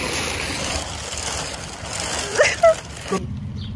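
A steady outdoor rushing noise, with a short burst of a voice about two and a half seconds in. The noise drops off suddenly to a quieter, lower hum near the end.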